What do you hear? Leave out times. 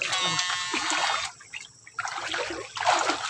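Water splashing and trickling around someone wading through a shallow, fast-flowing stream, coming and going unevenly.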